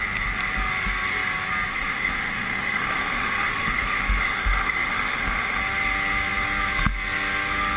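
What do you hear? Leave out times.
Vintage snowmobile's two-stroke engine running at trail speed, a steady buzzing drone.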